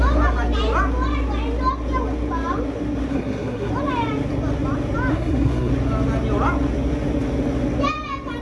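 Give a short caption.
Electric cotton candy machine running, its motor-driven spinner head giving a steady hum over a low rumble while floss is spun and wound onto a stick.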